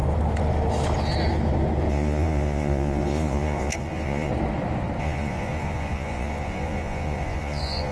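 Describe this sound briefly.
Baitcasting reel being cranked through a lure retrieve over a steady low rumble.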